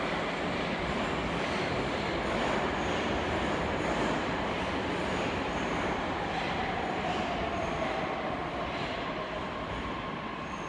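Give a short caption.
Metro train running into the tunnel: a loud, steady rumble of wheels on rail.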